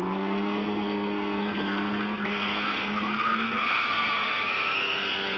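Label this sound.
car burnout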